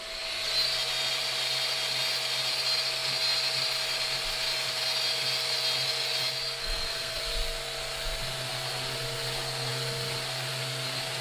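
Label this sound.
orbital sander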